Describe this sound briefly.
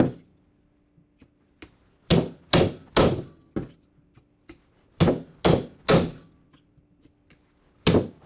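A 4-pound hammer striking a three-prong rivet driver, driving BR rivets through the fastener plates and conveyor belt into the guide-block tool.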